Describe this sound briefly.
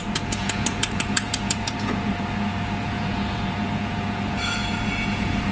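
Desktop welding machine humming steadily with its cooling fan running.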